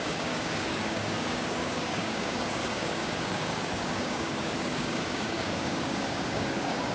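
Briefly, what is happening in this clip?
Mountain stream rushing over rocks and small cascades: a steady, even rush of water that doesn't change.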